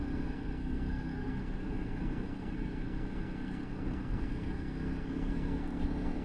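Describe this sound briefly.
Honda CRF300L Rally's single-cylinder engine running steadily while being ridden at road speed, with a low wind rumble.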